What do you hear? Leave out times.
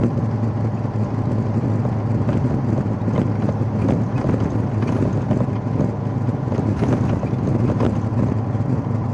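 Steady engine and road noise heard from inside a moving vehicle: a continuous low hum with tyre rumble, broken by a few brief knocks or rattles.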